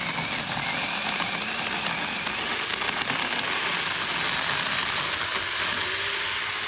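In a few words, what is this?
chainsaw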